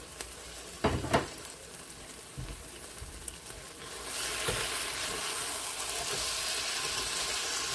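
Burger patties and onions sizzling in a nonstick frying pan, with two sharp knocks about a second in. The sizzle grows louder about four and a half seconds in as a spatula stirs the onions and crumbled patty.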